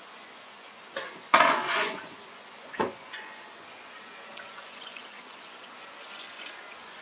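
A short splash of poured liquid, loudest about one and a half seconds in, followed by a single sharp knock about a second later.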